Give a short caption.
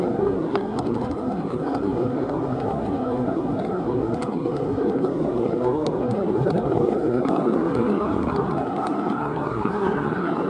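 Steady droning hum of a big Balinese kite's guangan, the humming bow strung across its head, vibrating in the wind.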